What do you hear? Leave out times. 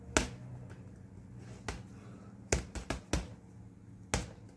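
Boxing gloves punching a hanging heavy bag: about fifteen sharp thuds at an irregular pace, several in quick runs of two to four.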